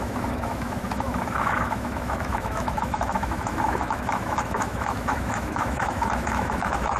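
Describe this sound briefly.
Hooves of a team of horses pulling a carriage clip-clopping on asphalt.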